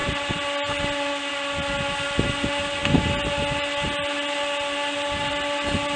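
A steady mechanical hum holding several fixed pitches, with irregular knocks and rustles of handling close to the microphone.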